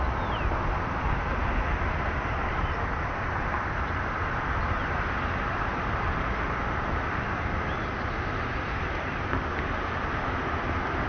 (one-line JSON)
{"title": "Levee Floodgate, Valley Park, Missouri, USA - Floodgate", "date": "2020-12-06 15:40:00", "description": "Recording from bridge of cars passing through floodgate of Valley Park Meramec Levee. Someone is mowing their lawn.", "latitude": "38.55", "longitude": "-90.47", "altitude": "129", "timezone": "America/Chicago"}